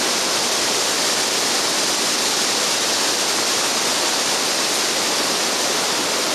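A steady hiss, strongest in the upper range, with no distinct sounds standing out.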